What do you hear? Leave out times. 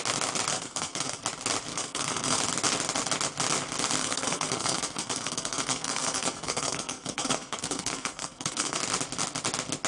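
A ground fountain firework spraying sparks with a steady hiss.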